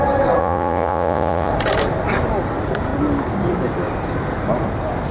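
Small birds chirping over and over in short, arched calls, over a background of people talking. Two brief, sharp clicks in the middle.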